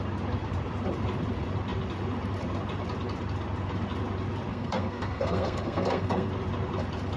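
A steady low mechanical hum with hiss, with a few light clicks between about four and a half and six seconds in; it cuts off suddenly about a second before the end.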